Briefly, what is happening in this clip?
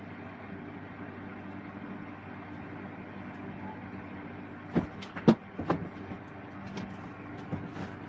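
A steady low mechanical hum.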